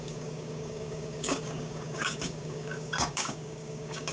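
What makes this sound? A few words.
soldering tool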